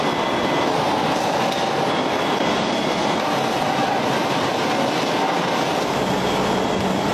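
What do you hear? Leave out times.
Steady mechanical running noise of food-processing machinery, even in level throughout with a few faint steady whining tones in it.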